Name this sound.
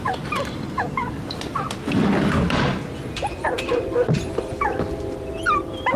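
dog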